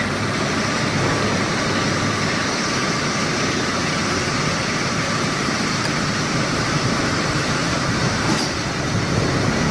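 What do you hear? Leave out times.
Belt-driven automatic lathe running and cutting metal, with cutting oil streaming over the tooling: a steady, loud mechanical noise with no pauses.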